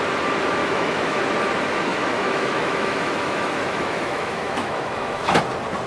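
Sliding passenger doors of a Metrowagonmash 81-775 "Moscow-2024" metro train closing, shutting with a sharp knock about five seconds in. A steady hum with faint tones from the standing train runs underneath.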